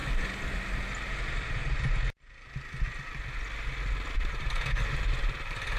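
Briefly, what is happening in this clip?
Honda ATV running on a trail ride, a steady rumbling engine and ride noise with small irregular bumps.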